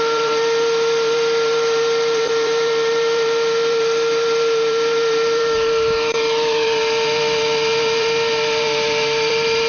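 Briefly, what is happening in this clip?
DeWalt benchtop thickness planer running under load as a rough-sawn cherry board feeds through its cutterhead, a loud steady high whine.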